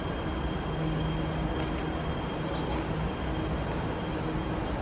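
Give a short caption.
MRT Jakarta electric train standing at the platform, giving off a steady hum with a faint high whine over even rail-station noise.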